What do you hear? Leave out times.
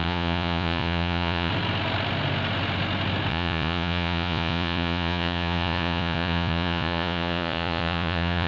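Diesel engines of a combine harvester and a Sonalika tractor running steadily at an even speed while the harvester tows the stuck tractor.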